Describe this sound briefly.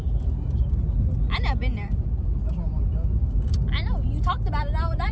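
Steady low rumble of a moving car heard from inside the cabin, with a few brief snatches of voices over it.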